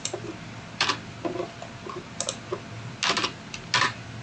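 Computer keyboard keystrokes: a few separate taps, then a quick run of several keys about three seconds in and one more firm tap just after.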